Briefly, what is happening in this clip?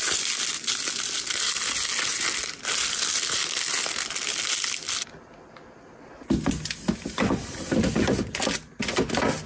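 Plastic instant-noodle wrappers crinkling and rustling as the packets are handled, and an empty bibim-myeon packet is crumpled and folded into a ddakji.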